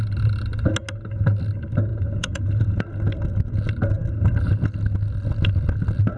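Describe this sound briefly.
Mountain bike riding over gravel and dirt trail: a steady low rumble of tyres on loose ground mixed with wind buffeting the camera microphone, with occasional sharp clicks and rattles from the bike.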